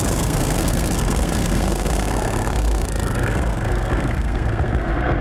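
Racing ride-on lawnmowers' small petrol engines running at speed: a steady engine drone over rushing noise.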